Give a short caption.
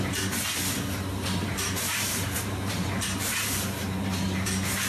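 Vertical form-fill-seal packing machine running.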